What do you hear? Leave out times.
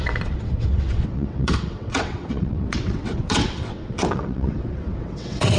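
Plywood panels knocking and clattering as they are handled, a series of sharp separate knocks.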